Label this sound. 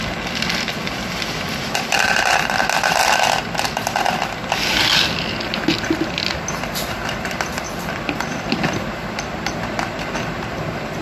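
cat food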